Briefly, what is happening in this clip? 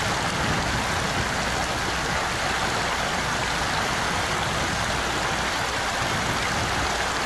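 Steady rush of a shallow river running over stones, with gusts of wind buffeting the microphone.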